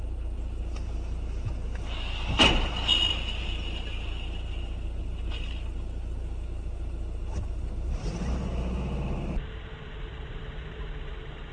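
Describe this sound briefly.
Steady low drone of a car's engine and road noise as recorded by a dashcam.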